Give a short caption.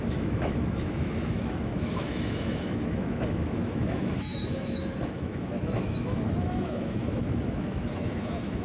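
Indian Railways passenger coaches rolling slowly past on the rails as the train pulls in to stop: a steady rumble with occasional clicks of wheels over rail joints and several short high-pitched metal squeals.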